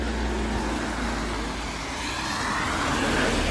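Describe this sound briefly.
A vehicle passing on a wet, slushy road.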